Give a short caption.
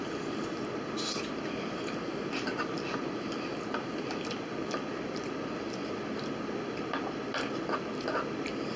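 Close-miked eating: soft chewing of a tuna sandwich with a few scattered sharp clicks, over a steady room hiss.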